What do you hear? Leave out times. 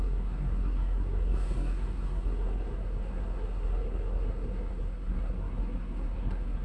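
Scania truck heard from the cab, its engine and retarder running in a steady low drone as it descends a steep grade in low gear with the retarder holding its speed.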